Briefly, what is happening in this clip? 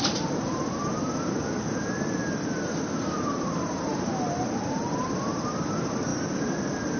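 Cicadas calling in a dense chorus, one steady, unbroken high-pitched buzz.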